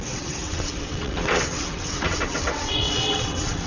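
Whiteboard duster rubbing across a marker board, wiping off writing, faint, with a few soft scuffs and a short high squeak about three seconds in.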